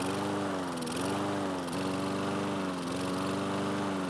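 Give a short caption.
Toro Recycler mower's Kohler single-cylinder engine running just after a starting-fluid prime, surging.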